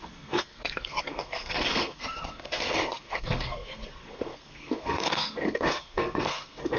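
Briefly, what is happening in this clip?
Close-miked crunching and chewing of powdery crushed ice coated in matcha powder.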